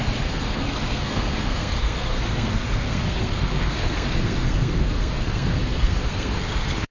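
Steady heavy rain with a deep rumble underneath, like a thunderstorm, starting suddenly and cutting off abruptly.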